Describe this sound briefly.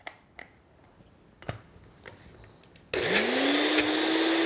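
A few faint clicks.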